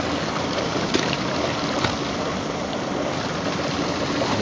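Water gushing steadily from a pipe outlet and splashing into a ditch channel.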